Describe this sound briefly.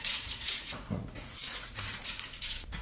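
Plastic bags crinkling and rustling as bagged packages and ice packs are handled and lifted out of styrofoam boxes, with scattered knocks and scrapes against the boxes.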